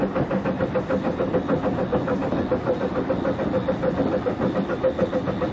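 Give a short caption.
00 gauge model train running along the track: a steady electric-motor hum over the rumble of small wheels on the rails.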